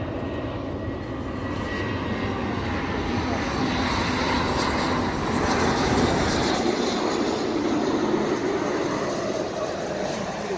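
Bombardier Global Express XRS business jet's twin Rolls-Royce BR710 turbofans on landing approach: a steady jet whine that grows louder as the aircraft descends past, peaks about halfway through, then eases a little.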